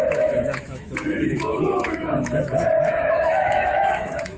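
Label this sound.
crowd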